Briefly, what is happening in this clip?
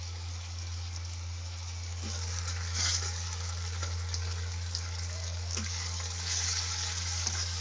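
Chopped onion, tomato and green chillies frying in oil and butter in a pan, sizzling steadily as the tomatoes soften.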